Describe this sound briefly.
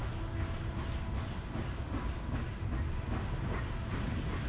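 Freight train of tank cars rolling past: steel wheels clicking rhythmically over the rail joints above a steady, loud rumble.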